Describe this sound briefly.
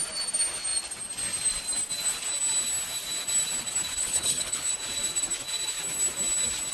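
Swiwin 300 RC model jet turbine running.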